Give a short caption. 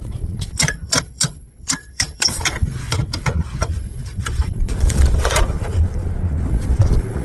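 A claw hammer tapping sharply on a roof fitting, about ten quick strikes in three short runs. Low steady background rumble and handling rustle follow.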